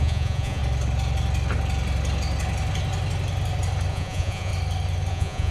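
An engine idling steadily, with an even low pulsing drone and a thin steady whine above it.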